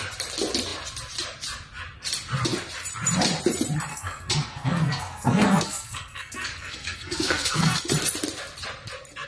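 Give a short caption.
A puppy lapping from a water bowl: a run of short wet clicks.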